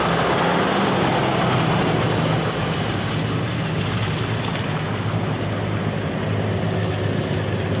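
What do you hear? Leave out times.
Small motorcycle engine running at low speed, with tyres hissing on a wet street.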